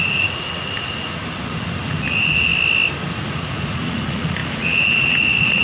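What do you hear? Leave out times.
Insects trilling at dusk.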